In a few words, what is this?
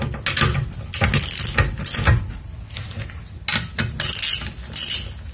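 ratchet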